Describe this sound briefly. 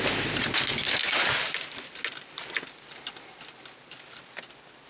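Car keys jangling with a run of light metallic clicks over a steady engine hum.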